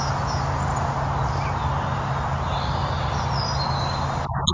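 Steady low outdoor background rumble with a few faint, short bird chirps scattered through it.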